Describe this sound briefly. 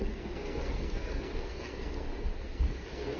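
Wind buffeting the microphone in a steady low rumble over the wash of sea waves on the rocks.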